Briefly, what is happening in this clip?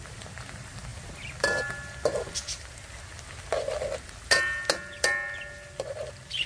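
A perforated metal ladle stirring shallots frying in a steel wok, knocking and scraping the pan so it rings, in several clusters of clinks. Birds chirp in the background.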